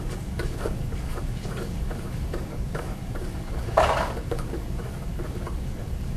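Kanger Subtank's metal parts being handled and screwed together by hand: small irregular clicks and ticks of the threads and steel sections, with one brief louder rustle about three and a half seconds in, over a low steady hum.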